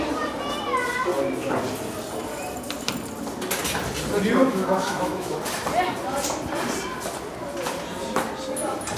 Hall de la Vie scolaire, collège de Saint-Estève, Pyrénées-Orientales, France - Hall de la Vie scolaire
Dans le hall de la Vie scolaire.
Passage d'élèves après la sonnerie de l'intercours.
Preneur de son : Abraham
17 February 2011